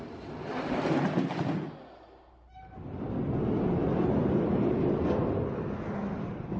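Die-cast monster truck toys rolling down an orange plastic racing track: a steady rolling rumble that dies away about one and a half seconds in and comes back a second later, with one sharp click near the end.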